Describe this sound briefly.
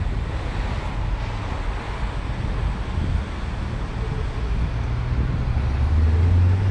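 Road traffic on the adjacent street, a steady rush of passing cars with a heavy low rumble.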